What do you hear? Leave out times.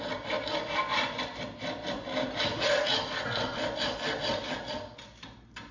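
Hand hacksaw sawing back and forth with steady rasping strokes.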